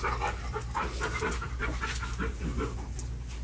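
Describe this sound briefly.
A search dog panting faintly in short quick breaths as it works the room.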